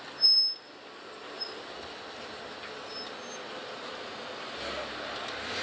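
UPS package truck driving past at close range, with short high-pitched squeals about half a second in and again around three seconds.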